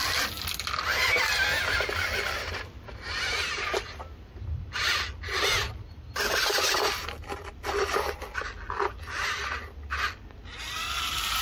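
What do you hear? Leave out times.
Irregular scraping and crunching of soil or gravel from RC model construction vehicles at work, in uneven bursts with pauses between them.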